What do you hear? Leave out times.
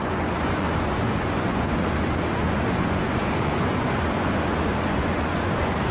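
Steady city street traffic noise from passing cars and buses.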